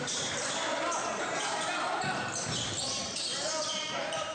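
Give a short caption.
Indistinct voices of players and coaches echoing in a large gymnasium, with a basketball bouncing on the hardwood floor.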